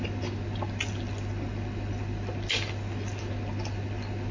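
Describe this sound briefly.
A person biting and chewing boiled pig meat close to the microphone: scattered short wet smacks and crunches at irregular intervals. A low steady hum runs underneath.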